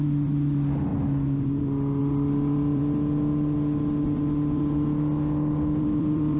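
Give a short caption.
2020 Suzuki Hayabusa's 1340 cc inline-four engine running at a steady cruise, its pitch holding nearly level with slight rises now and then.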